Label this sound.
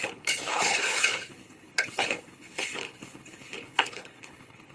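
spoon in pot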